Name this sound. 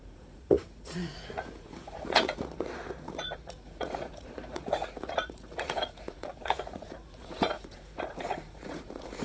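dumbbell plates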